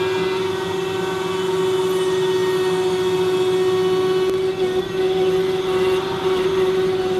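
Table-mounted router spinning a flush-trim bit with a steady whine while a wood template is fed around it, the bit's bearing riding against the speaker frame. The sound wavers in level in the second half as the bit takes the cut.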